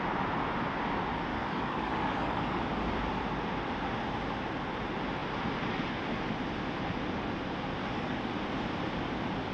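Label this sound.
ocean surf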